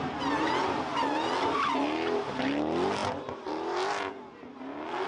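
Chrysler 300 doing donuts: its engine revs up again and again in rising sweeps while the rear tyres spin and squeal on the asphalt. The tyre screech swells loudest twice, around the middle.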